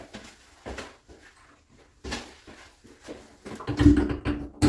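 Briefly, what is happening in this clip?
Gloved hands handling and fitting the metal parts of a lever tap set onto a shower tap body on a tiled wall.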